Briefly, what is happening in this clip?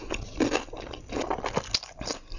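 Close-miked eating of chole bhature by hand: biting, chewing and wet mouth sounds, with a dense, irregular run of small crunches and clicks.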